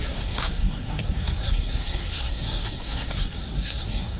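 Low wind rumble on the microphone, with a small bird chirping a quick run of short falling notes through the middle and a few light clicks.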